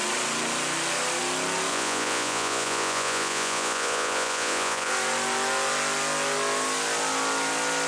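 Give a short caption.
Chevy 5.3 LS V8 (all-aluminum, 706 heads, stage 1 cam) on an engine dyno.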